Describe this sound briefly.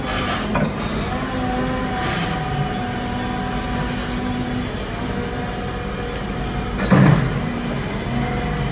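Electric reach truck running, a steady hum with faint whining tones from its motor and hydraulics while the raised pallet is lowered on the mast.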